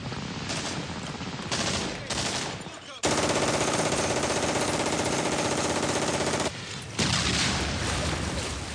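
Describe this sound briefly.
Battle soundtrack of sustained machine-gun and rifle fire, a continuous barrage.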